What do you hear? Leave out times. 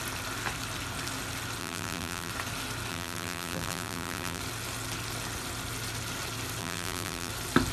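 Prawn and potato curry sizzling in a frying pan on a gas hob while a wooden spoon stirs it, with scattered small scrapes and clicks over a steady low hum.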